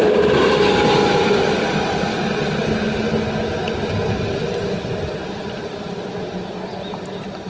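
A motor vehicle passing close by, loudest at the start and then fading away over several seconds with a steady engine hum.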